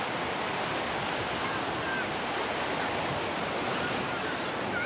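Ocean surf breaking and washing around the waders, a steady loud rush of water. Faint distant voices come through, more of them near the end.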